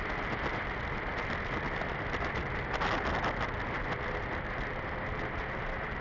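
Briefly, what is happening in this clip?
Wind buffeting the microphone over a Honda sportbike's engine running at steady highway speed, its tone drifting slightly in pitch.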